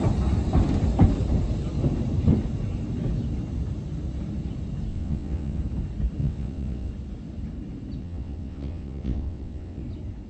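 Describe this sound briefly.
Hunslet Austerity 0-6-0 saddle tank steam locomotive moving slowly past, with a run of sharp clicks from its wheels on the track.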